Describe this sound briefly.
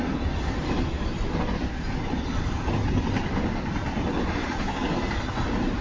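Double-stack intermodal container cars rolling past on the rails: a steady rumble with a clatter of wheels on the track.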